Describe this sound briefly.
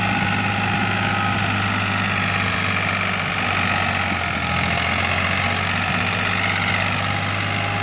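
Diesel engine of a Farmtrac Champion tractor running steadily while pulling a field implement.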